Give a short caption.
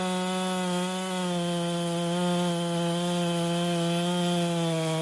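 Husqvarna 372XPW two-stroke chainsaw at full throttle cutting crosswise through a large log, its pitch wavering slightly under load.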